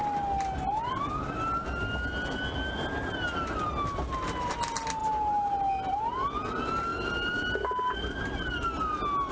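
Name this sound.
siren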